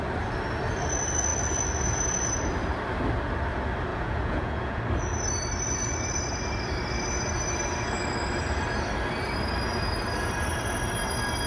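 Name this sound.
train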